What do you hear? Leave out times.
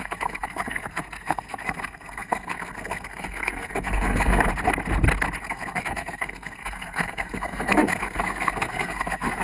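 Water rushing and slapping against a sailboat's bow, with wind buffeting the microphone, sped up fourfold so it sounds fast and choppy.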